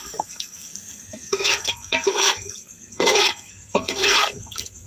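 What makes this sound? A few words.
cooking pot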